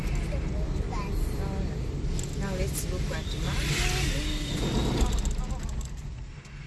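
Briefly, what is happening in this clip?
Car driving on a paved road, heard from inside the cabin.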